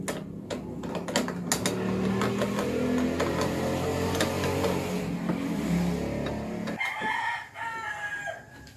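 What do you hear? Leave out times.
Phillips screwdriver clicking and scraping against a doorknob's metal rose as its mounting screws are driven.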